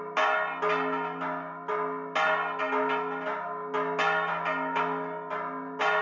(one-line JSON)
{"title": "Calle 2 Nte., Centro, Cholula, Pue., Mexique - Cholula - Sanctuaire de la Vierge", "date": "2021-11-12 13:30:00", "description": "Cholula\nSantuario de la Virgen de los remedios\ncloches en volée manuelle.", "latitude": "19.06", "longitude": "-98.30", "altitude": "2153", "timezone": "America/Mexico_City"}